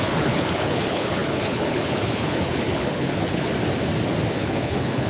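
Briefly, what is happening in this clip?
Sea surf breaking and washing up a sandy beach: a steady rushing noise, with wind on the microphone.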